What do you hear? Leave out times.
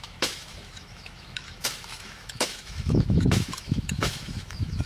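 A metal spoon clicking and scraping against a small ceramic bowl as sauce is scraped out of it.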